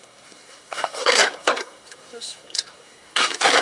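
Metal clinking and rattling in two short bursts, about a second in and again near the end, as metal parts and tools are handled while an engine pulley is swapped.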